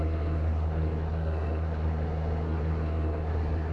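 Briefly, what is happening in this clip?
Cessna 172N's four-cylinder Lycoming engine and propeller droning steadily in flight: a constant low hum with several steady higher tones over an even wash of air noise.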